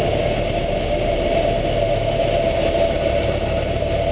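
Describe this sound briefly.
Light single-engine propeller airplane's engine and propeller running steadily, heard inside the cockpit with rushing air noise, through final approach and touchdown.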